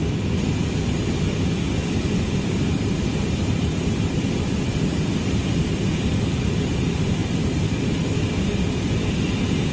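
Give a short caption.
Steady in-cabin roar of an Airbus A319 in flight, heard from a seat behind the wing: an even, low rumble of its IAE V2500 turbofan engines and the airflow around the fuselage.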